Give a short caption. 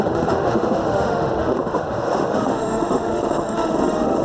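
Steady engine and road noise from a vehicle driving along a city street.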